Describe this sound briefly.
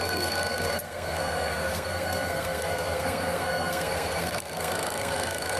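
Two EMD GP40 diesel-electric locomotives running as they roll slowly past, a steady engine drone with a steady high whine over it.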